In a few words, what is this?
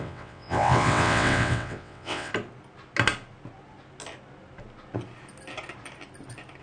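sewing machine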